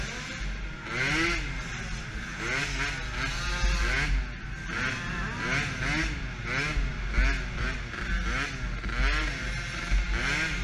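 DRR 50 youth quad's small 50cc engine revving up and down over and over, roughly once a second, as the throttle is opened and closed around the track, with a steady hiss and low rumble behind it.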